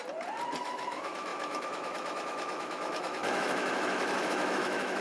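Brother electric sewing machine stitching a seam through cotton fabric: the motor whine with its rapid needle ticking speeds up shortly after the start, then steps up again to its fastest and loudest about three and a half seconds in.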